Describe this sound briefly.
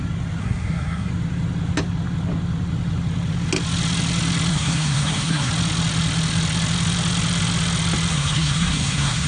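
The 2016 Mercedes-AMG GT S's twin-turbo V8 idling steadily.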